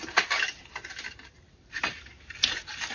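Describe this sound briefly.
Cardstock being handled and pressed into shape by hand: faint, irregular rubbing and scraping of paper against paper.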